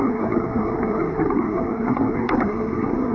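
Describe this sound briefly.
Steady rumble of a bicycle rolling over asphalt, heard through a camera mounted on the bike.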